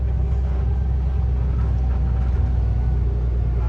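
Truck's diesel engine running with a steady low drone, heard from inside the cab while the truck moves slowly.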